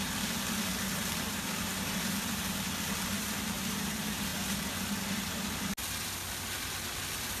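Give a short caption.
Fire trucks' diesel engines running steadily at the fire ground.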